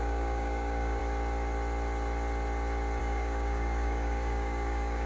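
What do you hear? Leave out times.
Small portable air compressor running steadily, its motor and pump building up pressure in the tank toward about 100 psi. It makes a steady, pitched mechanical hum.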